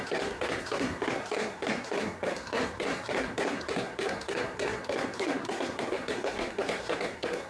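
Two speed jump ropes ticking on a gym floor with each turn, mixed with quick light foot landings, in a fast, even clicking rhythm of several strikes a second during a speed alternate-step run.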